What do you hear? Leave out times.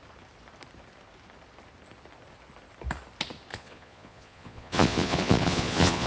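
Light rain, sparse drops ticking faintly.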